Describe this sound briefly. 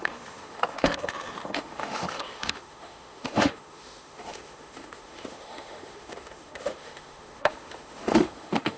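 Handling noise: irregular knocks and clicks as an old accordion and its case are moved about, with no notes sounded.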